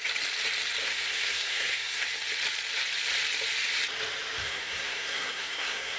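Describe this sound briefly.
Ground meat frying in a large nonstick pot, with a steady sizzle as it is stirred with a silicone spatula.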